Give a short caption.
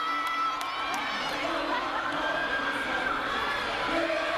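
A large audience cheering and screaming loudly and without pause, with many high-pitched shrieks and whoops overlapping.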